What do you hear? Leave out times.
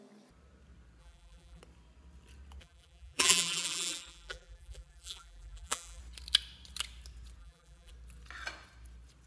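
Slime being handled by hand in a clear plastic storage bin, with a round plastic slime pot opened and emptied: irregular sharp clicks, taps and snaps.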